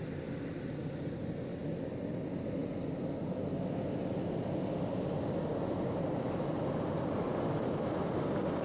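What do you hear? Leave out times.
Two SUVs, a Toyota 4Runner and a Lexus GX, drive along a dirt trail. Their engines and tyres on the dirt grow steadily louder as they approach.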